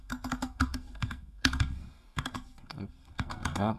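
Typing on a computer keyboard: quick, irregular runs of keystrokes, with a brief pause about halfway through.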